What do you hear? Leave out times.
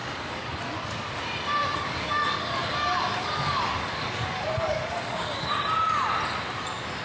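The sound of a busy volleyball hall: many voices calling and shouting across the courts, with balls being struck and shoes giving short high squeaks on the court floor, all echoing in the large hall.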